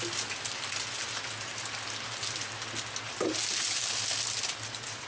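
Steady rain falling, with many small drip ticks. A louder rustle lasting about a second comes in about three seconds in as a bag of grapes is handled.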